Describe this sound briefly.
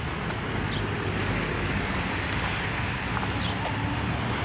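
Steady engine and road noise from a moving vehicle, with a few faint clicks.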